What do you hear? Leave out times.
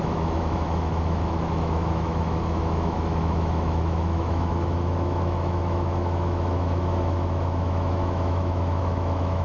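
Ikarus C42 microlight's engine and propeller droning steadily in flight, heard from on board under a rush of airflow noise.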